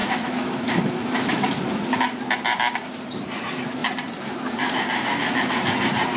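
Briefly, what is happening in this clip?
Kiddie motorcycle carousel ride running as it turns: a steady machine hum with rattling and clatter from the ride.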